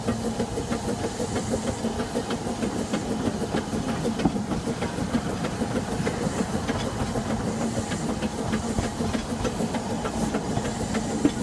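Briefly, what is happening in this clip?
Ffestiniog Railway Double Fairlie steam locomotive David Lloyd George working a train away from the station, its exhaust chuffing in quick, even beats over a steady hiss of steam. It is heard from the carriage right behind the engine.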